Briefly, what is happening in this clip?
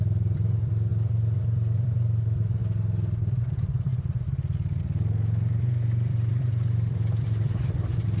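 A side-by-side UTV's engine running steadily at low speed on a dirt road.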